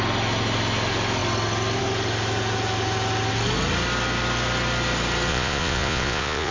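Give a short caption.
Kawasaki FH661V 22 hp V-twin engine on a John Deere Z810A zero-turn mower starting right at the outset. It runs with its speed rising and falling several times as the throttle lever is worked, now that the choke and throttle cables are hooked up the right way round.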